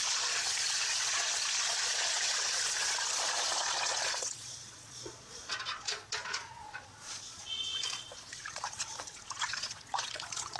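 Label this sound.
pouring water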